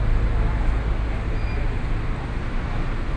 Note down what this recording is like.
walking on the Road, Environmental sounds on the street, Traffic Sound, Please turn up the volume, Binaural recordings, Zoom H4n+ Soundman OKM II